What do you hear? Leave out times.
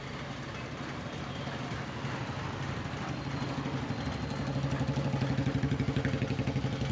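Road traffic from inside the flow of vehicles: engines running steadily as motorcycles and scooters pass.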